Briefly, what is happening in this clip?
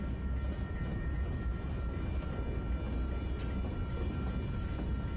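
Union Pacific freight train's cars rolling past close by: covered hoppers, a flatcar and tank cars rumbling over the rails, with a heavy steady low rumble and several steady high ringing tones held over it.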